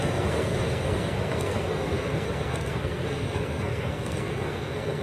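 Stadler Flirt III electric multiple unit running away along the track: a steady rumble of wheels and traction gear that slowly fades.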